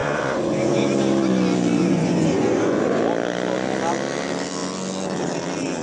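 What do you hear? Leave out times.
Several 150 cc racing motorcycles running around the track, their engine notes repeatedly falling and rising in pitch as the bikes rev through the corners and go past.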